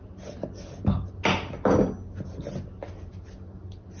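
Knife and plastic peanut butter jar being handled: a table knife scraping and clacking against the jar, and the plastic lid going back on, with a few sharp clacks between about one and two seconds in.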